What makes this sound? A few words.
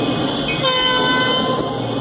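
train horn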